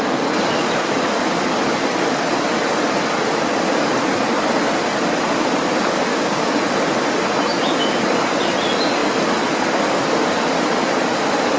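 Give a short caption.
Kirowa Woda, a Tatra mountain stream, rushing steadily: an even, unbroken water noise that does not change.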